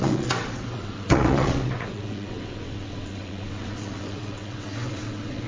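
Door handle and latch clicking, then the door shutting with a thud about a second in, followed by a low steady hum.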